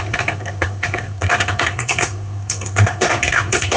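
Typing on a computer keyboard: quick key clicks in irregular runs, denser in the second half and stopping right at the end.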